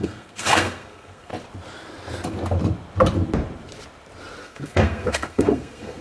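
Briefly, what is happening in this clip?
Sailboat steering pedestal being worked loose and lifted off its base: a series of sharp knocks and clunks with some scraping between them.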